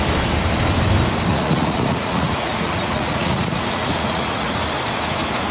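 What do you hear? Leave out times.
Wind buffeting the microphone in uneven gusts of low rumble, under a steady thin high-pitched whine.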